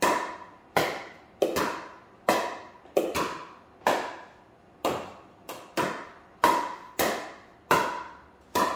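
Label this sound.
pickleball paddle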